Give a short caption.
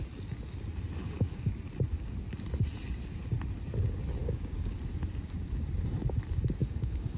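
Wood campfire burning with a low, steady rumble of flame and frequent sharp crackles and pops from the burning wood.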